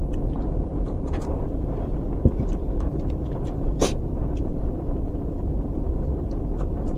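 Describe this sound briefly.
Crispy fried chicken skin being chewed: scattered short crunches and clicks.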